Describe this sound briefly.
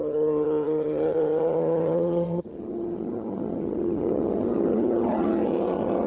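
Sports racing car engines running hard at speed.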